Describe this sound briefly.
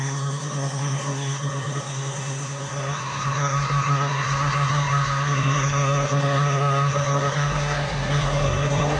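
Yamaha KT100 kart engine, a 100cc single-cylinder two-stroke, running continuously under load.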